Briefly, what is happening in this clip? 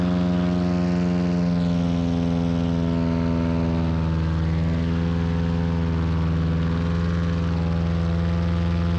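Airboat's engine and propeller running steadily at an even speed, with two brief slight dips in speed.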